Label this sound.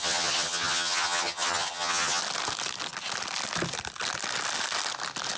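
plastic bag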